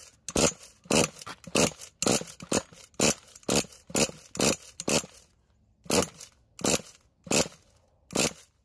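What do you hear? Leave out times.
Nitro RC truggy engine (Losi 8) being cranked over and over by its starter without firing.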